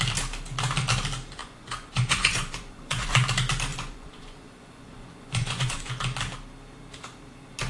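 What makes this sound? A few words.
computer keyboard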